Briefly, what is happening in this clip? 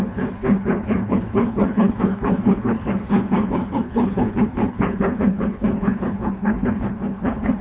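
Steam locomotive working hard under power as it approaches, its exhaust beats coming in a rapid, even rhythm.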